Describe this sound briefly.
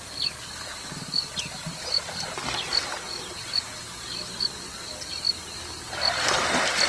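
African elephant bulls moving and splashing in a waterhole.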